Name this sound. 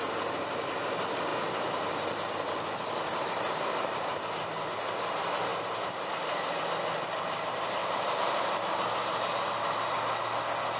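train wheels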